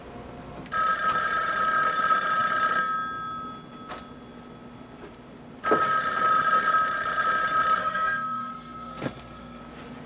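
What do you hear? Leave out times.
A telephone ringing, five rings in all.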